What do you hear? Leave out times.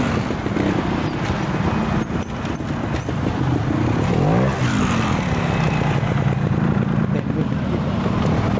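Trials motorcycle engines running and revving in short, sharp bursts, the pitch sweeping up and falling back as the bikes are blipped and throttled over steep sections; several bikes one after another.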